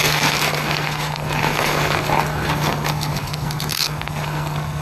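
Nylon tent flysheet rustling and crinkling as it is handled and fastened to a tent pole, with scattered small crackles and one short, sharp rasp about four seconds in.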